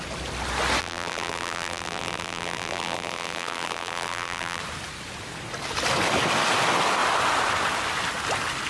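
Sea waves breaking and washing over a rocky, pebbly shore, coming in three surges about three seconds apart, the last the loudest.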